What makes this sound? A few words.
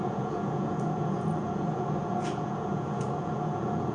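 hair-removal wax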